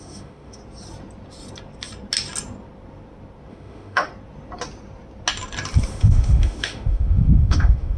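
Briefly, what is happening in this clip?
Handling noise from an aluminium LED torch being taken apart and loaded: scattered clicks and scrapes of the threaded body being twisted.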